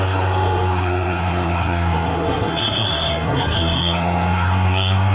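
Suzuki GSX-R1000 endurance racebike's inline-four engine running steadily at low revs, picked up close by the bike's onboard camera. A few short high-pitched tones sound about three seconds in and again near the end.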